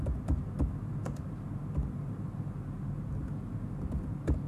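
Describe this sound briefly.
Keystrokes on a computer keyboard, typed in short irregular bursts over a steady low hum.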